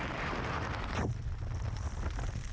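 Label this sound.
wind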